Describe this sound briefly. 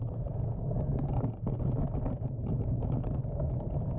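Wind buffeting the microphone of a handlebar-mounted camera on a mountain bike riding fast along a dirt trail, a steady low rumble with the tyres rolling over the ground. Short knocks and rattles come from the bike going over bumps.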